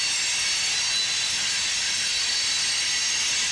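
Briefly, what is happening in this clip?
Freight train tank cars rolling past on steel wheels, clacking over the rail joints, with a high metallic wheel squeal.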